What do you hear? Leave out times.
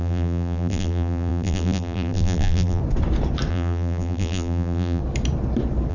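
Computer keyboard typing in short bursts of a few keystrokes, with pauses between, as numbers are entered into spreadsheet cells.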